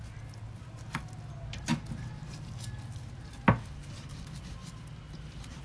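Three sharp knocks of a knife on a cutting board while a fish is being cleaned, the last the loudest, over a steady low hum.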